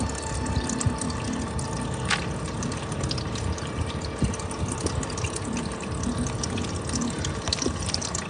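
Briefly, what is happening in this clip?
Meltwater running and dripping as a cooler is drained through a hose by a small battery-powered electric faucet pump, with three brief louder bursts of noise.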